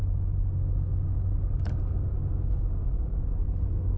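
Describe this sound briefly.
Motor vehicle engine running steadily under way.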